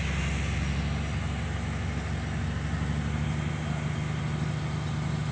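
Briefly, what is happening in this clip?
Boat diesel engine running at low speed: a steady low drone.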